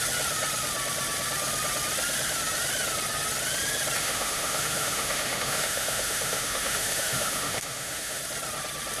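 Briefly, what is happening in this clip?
Homemade brass Hero's steam engine (aeolipile) spinning on its steam jets.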